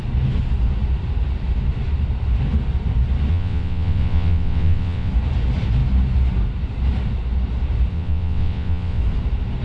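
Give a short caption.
Inside a JR Kyushu KiHa 125 diesel railcar on the move: its Niigata DMF13HZ engine drones low and steady while the wheels click over rail joints.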